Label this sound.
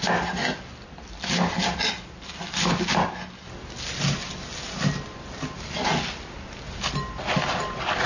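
water tap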